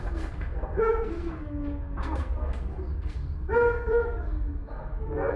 Altenessen - Süd, Essen, Deutschland - essen, albert schweitzer tierheim, dogs
Im Albert Schweitzer Tierheim in der Hunde Abteilung. Die Klänge von Hundegebell als ein Tier vom "Gassi"- Gehen zurück kehrt.
Inside the Albert Schweitzer home for animals in the dog department. The sound of dogs barking as a dog returns from a stroll.
Projekt - Stadtklang//: Hörorte - topographic field recordings and social ambiences
19 April 2014, 13:30